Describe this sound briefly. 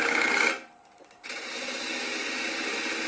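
Bowl gouge cutting into a spinning elm bowl blank on a wood lathe, throwing shavings: two quick cuts.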